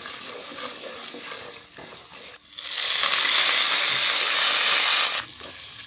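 Tempering for lemon rice frying in oil in a non-stick pan: peanuts, urad dal and dried red chillies sizzle lightly while a wooden spatula stirs. About two and a half seconds in, curry leaves go into the hot oil and it sizzles much louder for a couple of seconds, then cuts off suddenly.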